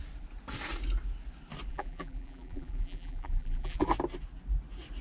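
Scattered light clicks and rustles of a dash cam cable being pressed and tucked into a car's plastic pillar trim and weather stripping, with a short rustle about a second in.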